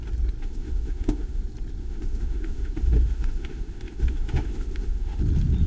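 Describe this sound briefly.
Mountain bike rolling fast downhill on a rough track, rattling with scattered sharp clicks, under heavy wind rumble on the microphone.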